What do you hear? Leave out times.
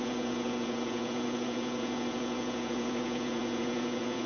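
Benchtop drill press motor running with a steady, even hum.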